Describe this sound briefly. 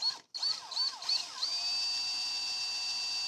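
Handheld power drill boring holes through a composite rudder post.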